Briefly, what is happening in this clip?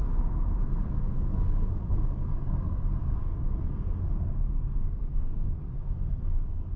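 Road noise heard from inside a moving car: a steady low rumble of engine and tyres on tarmac.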